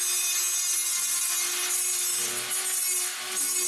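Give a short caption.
Corded angle grinder with a cut-off disc cutting a steel angle bar.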